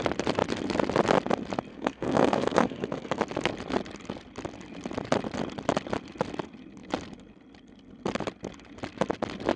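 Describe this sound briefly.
Mountain bike descending a rough dirt trail at speed: tyres rumbling over dirt and roots, with the frame, chain and parts rattling and knocking in uneven surges.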